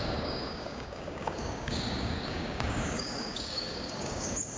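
Live basketball play in a large, echoing gym: the ball bounces on the court, with short high squeaks scattered through and players' voices in the background.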